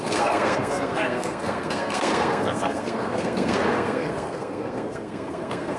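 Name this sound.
foosball table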